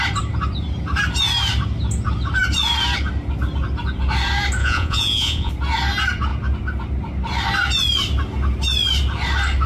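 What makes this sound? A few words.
chicken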